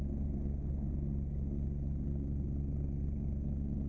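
Helicopter running on the ground: its engine and rotor make a steady low drone with a fast, even pulsing that holds constant throughout.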